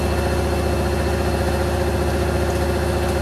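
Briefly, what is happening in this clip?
Samsung WD136 front-load washer-dryer running, its direct-drive motor turning the drum: a steady low hum with constant whining tones. A single sharp click comes late on.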